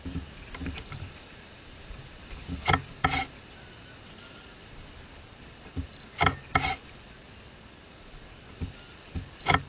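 Spinning balloon ride's swinging tub cars and pivots creaking: a pair of short squeaky knocks comes three times at an even pace, about every three and a half seconds, over the steady hum of the ride, with a few softer knocks at the start.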